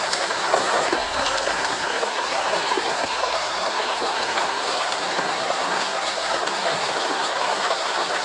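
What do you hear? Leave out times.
Shallow stream rippling steadily over a stony riffle.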